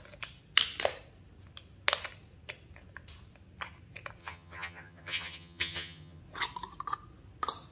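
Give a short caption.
Screwdriver unscrewing the blue plastic cover of a water pump's automatic pressure switch, with irregular small clicks, taps and scrapes of metal on plastic.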